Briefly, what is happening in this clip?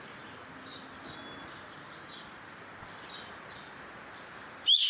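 Yellow-headed caracara calling.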